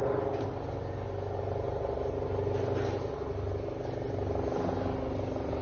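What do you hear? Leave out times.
Steady low hum of a running engine or motor, holding several constant tones.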